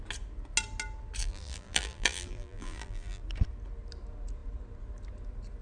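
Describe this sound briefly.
Metal spoon scraping and clinking against a stainless steel plate, some strikes ringing briefly, in two spells.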